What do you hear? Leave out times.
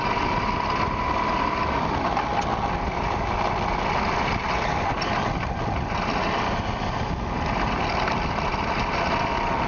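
Go-kart engine running hard on track.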